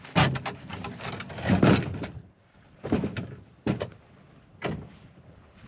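Plywood sheet being handled and set down on a pile of gear: a series of wooden knocks and scrapes, the longest and loudest about one and a half seconds in.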